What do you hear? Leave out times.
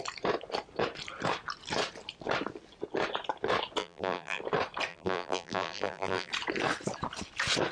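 Close-miked chewing with wet mouth clicks.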